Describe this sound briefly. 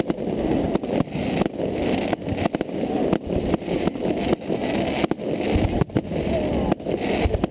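Aerial fireworks display.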